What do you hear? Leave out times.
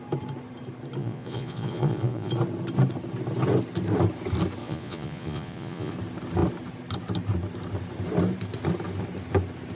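Socket ratchet clicking and metal tools clinking as the rocker box bolts on a Harley-Davidson shovelhead cylinder head are run down and tightened, in irregular runs of small clicks with a few sharper knocks, over a steady low hum.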